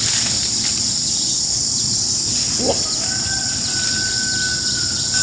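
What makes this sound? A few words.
insects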